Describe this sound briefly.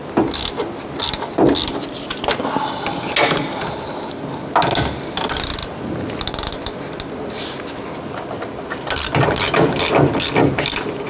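Hand ratchet clicking in short, irregular runs, with occasional sharp single clicks and metal clinks, as bolts are loosened with a ratchet and wrench.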